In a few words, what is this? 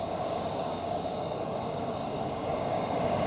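jet engine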